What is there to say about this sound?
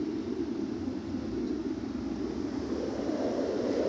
Soundscapes > Nature
Ocean sounds on a windy day in East London,South Africa.